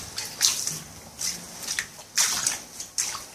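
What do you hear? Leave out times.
Bare feet wading through shallow floodwater on a tiled floor: a run of irregular sloshing, splashing steps with a couple of short pauses.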